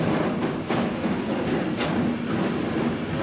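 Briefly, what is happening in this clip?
Container freight train wagons rolling past: a steady heavy rumble with repeated clatter of wheels over rail joints, and a few short wheel squeals.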